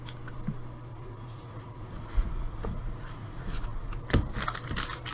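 Trading cards being flipped through by hand, the cards clicking and sliding against each other, with a foil card-pack wrapper crinkling near the end.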